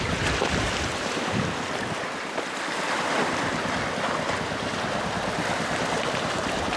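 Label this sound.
sea waves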